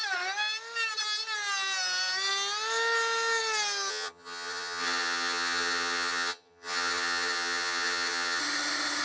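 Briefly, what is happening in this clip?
Ryobi cordless drill boring a bolt hole through the wooden arm of a frame saw.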